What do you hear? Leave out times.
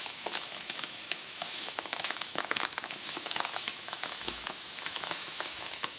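Granulated sugar poured in a steady stream onto a heap of minced apple in a bowl: a continuous hiss of falling grains with many small crackles.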